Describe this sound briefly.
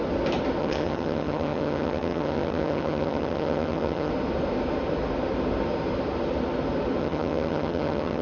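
DB Cargo Class 60 diesel locomotive 60092, its eight-cylinder Mirrlees engine running loud and steady as it moves away under power.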